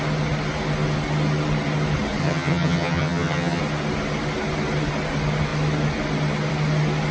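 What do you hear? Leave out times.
Steady machine hum with an even rushing noise over it, as from a running fan or similar appliance, unchanging in level.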